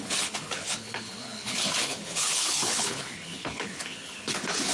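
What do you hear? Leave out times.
Irregular knocks and clicks of footsteps on wooden decking and handling of a handheld camera.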